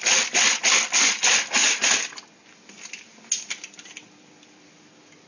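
Water and soaked toilet paper sloshing in a plastic bottle shaken hard, about four shakes a second, stopping about two seconds in. A single sharp click comes about a second later.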